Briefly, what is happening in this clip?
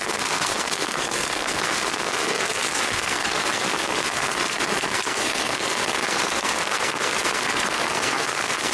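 Heavy rain pattering steadily on a canvas tent and tarp.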